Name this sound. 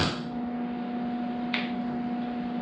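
welder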